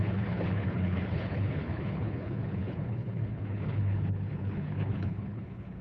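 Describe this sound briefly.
Electric interurban railcar running on the track.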